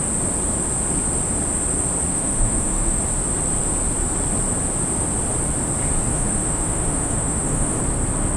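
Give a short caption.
Insects calling in a steady, high-pitched chorus that holds one unbroken pitch throughout, over a low, even hum of outdoor background noise.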